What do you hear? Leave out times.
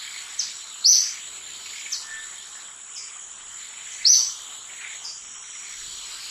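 Outdoor ambience: a steady high insect hum.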